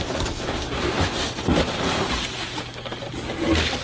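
Hands rummaging in a mystery box, faint rustling and handling of packaging as the next item is pulled out, with one sharp knock about one and a half seconds in.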